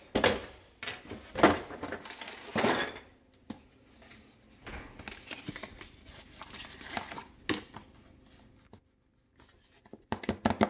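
Hands handling tool packaging: knocks and rustling as a cardboard box is opened and its contents pulled about, with a brief pause and then a quick run of sharp clicks near the end.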